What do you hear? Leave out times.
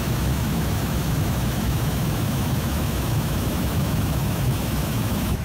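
Waterfall plunging onto rocks: a loud, steady rush of falling water.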